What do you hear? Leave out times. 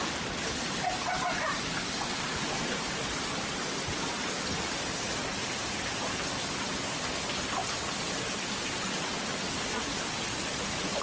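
Steady splashing and trickling of water pouring into a pond, with scattered sharper splashes.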